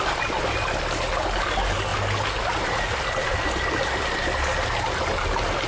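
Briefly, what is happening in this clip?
A thin stream of water pouring steadily from a small pipe and splashing onto wet sandy soil.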